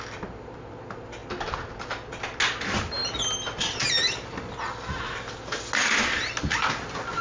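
A back door being unlatched and opened: a few clicks, then squeaky hinges as it swings, and a loud bump about five and a half seconds in as someone comes through with gear.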